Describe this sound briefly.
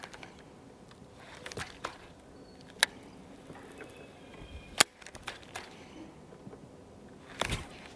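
Scattered sharp clicks and light knocks of rod-and-reel handling on a boat deck.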